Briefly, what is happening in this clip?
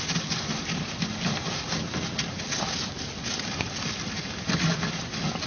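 Russian dwarf hamster digging and burrowing in loose wood-shaving bedding: a dense, irregular scratchy rustle of shavings being pushed about.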